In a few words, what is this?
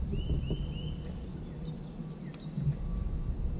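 songbird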